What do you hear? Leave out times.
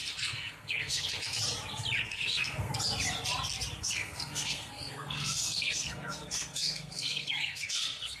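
Budgerigars chattering and squawking: a dense, unbroken run of short, high calls.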